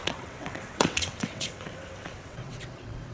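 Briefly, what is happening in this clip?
Tennis ball being struck with rackets and bouncing on a hard court during a baseline rally.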